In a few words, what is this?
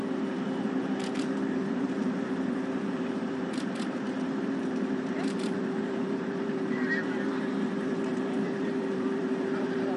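hum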